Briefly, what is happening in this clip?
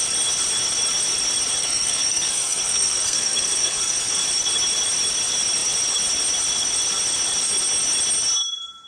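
Brass hand bell rung rapidly and without a break during an aarti, very loud and close, its several high ringing tones held steady.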